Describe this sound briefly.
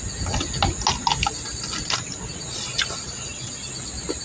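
Crickets trilling steadily in a high, even pulse, with scattered sharp clicks and smacks of eating with the hands.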